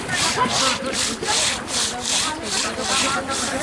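Rhythmic scrubbing of an elephant's wet hide, rough scratchy strokes about two and a half a second.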